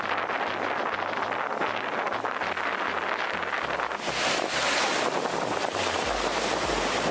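Wind buffeting the microphone over the rush of sea surf, a steady noise that grows louder about halfway through.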